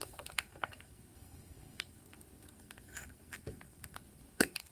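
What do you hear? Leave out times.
Small plastic clicks and taps from handling toy lipstick and crayon-shaped plastic tubes.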